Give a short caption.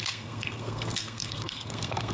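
Prawn shells cracking and crackling as they are pulled apart and peeled by hand in plastic gloves. The clicks and crunches come in a rapid, irregular run.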